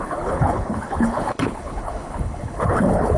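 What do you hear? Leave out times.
Wind buffeting the microphone in irregular low gusts, with sea water splashing and lapping against a small boat.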